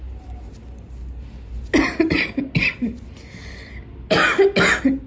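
A person coughing in two short fits of about three coughs each, the first fit about two seconds in and the second a little past four seconds.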